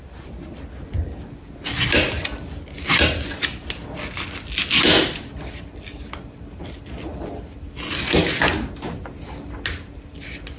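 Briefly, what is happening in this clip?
Kitchen knife slicing a peeled mango and tapping down on a thin plastic cutting board.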